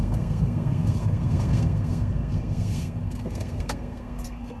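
Car engine and road rumble heard from inside the cabin, dying away as the car slows to a stop near the end, with a few sharp clicks just before. A faint two-tone level crossing alarm starts up as the car halts.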